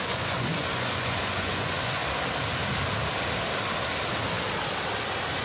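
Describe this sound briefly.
Large fountain splashing: a tall water spout and jets falling and crashing into the basin, a steady rushing splash.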